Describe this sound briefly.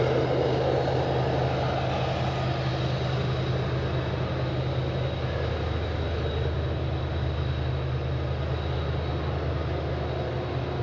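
GE diesel-electric locomotives hauling a loaded coal train, running under power with a steady low engine drone and a thin high whine.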